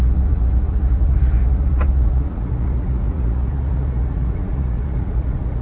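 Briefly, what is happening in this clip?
The 2014 Range Rover Sport's supercharged V8 idling, heard as a steady low hum inside the cabin.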